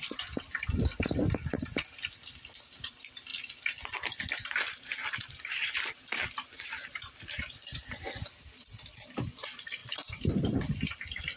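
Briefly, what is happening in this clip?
Eggs frying in hot oil in a nonstick pan, with a steady sizzle full of small crackles and pops.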